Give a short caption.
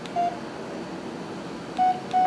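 Samsung Gusto 3 flip phone key tones as its navigation key is pressed: short identical beeps, each with a faint click.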